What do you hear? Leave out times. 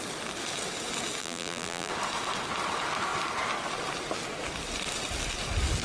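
Wood fire and embers crackling faintly: a soft steady hiss with scattered small pops.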